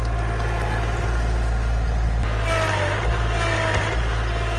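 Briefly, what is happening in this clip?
Kubota L3901 compact tractor's three-cylinder diesel engine running steadily under load while the front loader and stump bucket dig out tree stumps and roots.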